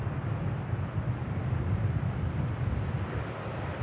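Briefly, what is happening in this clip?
Jet engine noise from a landing Airbus A330-900 with Rolls-Royce Trent 7000 engines: a loud, steady low rumble.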